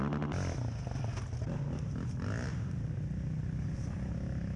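Quad bike (ATV) engine running loud and steady, coming in suddenly.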